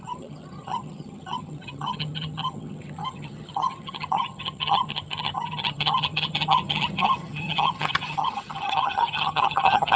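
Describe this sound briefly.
White-breasted waterhen calls played as a trapping lure.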